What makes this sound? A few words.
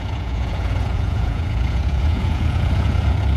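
tractor engine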